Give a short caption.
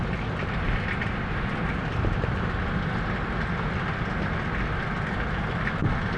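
Steady rain falling, an even hiss with scattered individual drops ticking.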